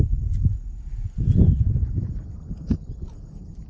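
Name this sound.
fish splashing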